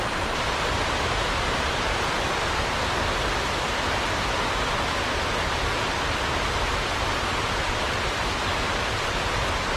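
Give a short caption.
Steady rain falling, an even hiss with no breaks.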